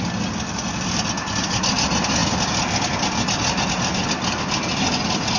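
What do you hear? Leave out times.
1986 Chevrolet Camaro IROC's carbureted V8 idling steadily, loud and raw through its headers, with the exhaust cut off just behind them at the transmission.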